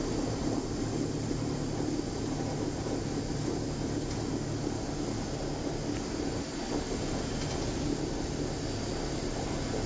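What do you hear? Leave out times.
The four Wright R-3350 radial engines of a B-29 Superfortress running at taxi power, heard from inside the glazed nose: a loud, steady drone with a deep pulsing hum.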